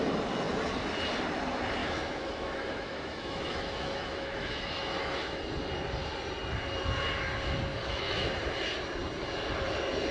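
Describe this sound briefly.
A Boeing 737 MAX 8's CFM LEAP-1B jet engines on landing approach.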